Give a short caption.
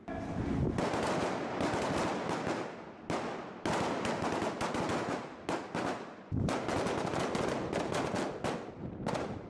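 Many rifles firing at once in rapid, overlapping shots, a squad of Marines shooting at range targets.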